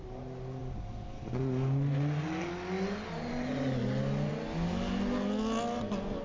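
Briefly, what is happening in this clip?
Rally car engine revving hard.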